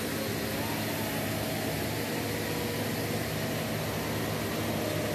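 SANY tracked excavator's diesel engine running steadily close by, a deep, even drone.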